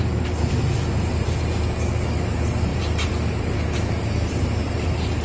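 Crickets trilling steadily in a single high, unbroken tone over a low, steady background hum.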